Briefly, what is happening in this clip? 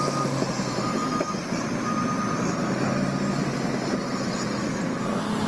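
Bulldozer's diesel engine running steadily.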